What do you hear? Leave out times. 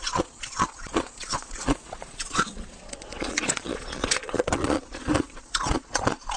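Ice being bitten and chewed up close.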